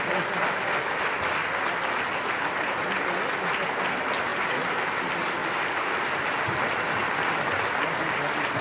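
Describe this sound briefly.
A concert hall audience applauding steadily after an orchestral performance.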